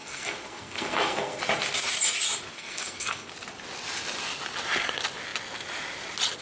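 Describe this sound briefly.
Leaves rustling and scraping close to the microphone in irregular bursts.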